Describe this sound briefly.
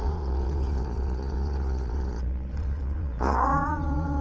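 Domestic cat giving two long, drawn-out meows.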